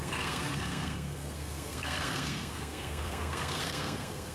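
A boat engine running with a steady low drone, with a rushing hiss that swells and fades three times over it.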